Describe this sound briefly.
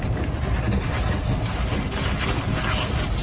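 Kitchen paper rustling and crinkling as hands fold it around a block of grilled tofu.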